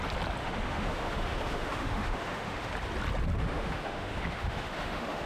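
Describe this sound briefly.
Shallow stream running and rippling over rocks.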